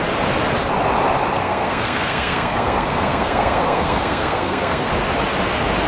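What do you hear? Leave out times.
Waterfall cascading down over rock slabs, a steady rushing of water.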